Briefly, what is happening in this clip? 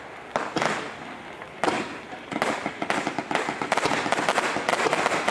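Aerial fireworks going off.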